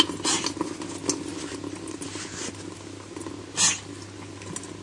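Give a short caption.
Tap water running in a thin stream into a stainless steel sink while a cat drinks from it.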